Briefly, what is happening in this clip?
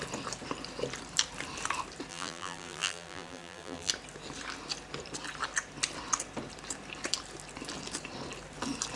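Two people eating whole roast chickens with their hands: fast chewing and mouth noises mixed with meat being pulled from the bone, heard as many short, irregular clicks throughout.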